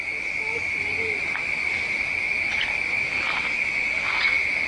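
Continuous high-pitched insect chorus, a steady unbroken trill, with a few faint clicks and a faint short low call about half a second in.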